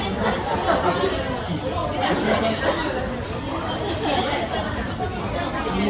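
Indistinct background chatter of people talking in a café, with no clear words.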